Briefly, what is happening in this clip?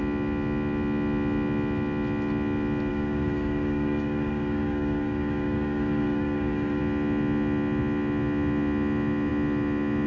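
Airbus A320 cabin noise in flight: the steady rush of airflow with the engines' constant droning hum, a stack of steady tones over a low rumble.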